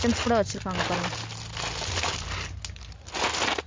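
Clear plastic wrap over boxed jewellery sets crinkling as they are handled and shifted, loudest near the end. A voice speaks briefly near the start.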